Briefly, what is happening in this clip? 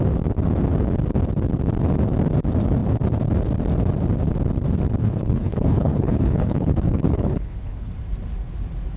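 Vehicle driving: a steady, loud rumble of engine and road noise.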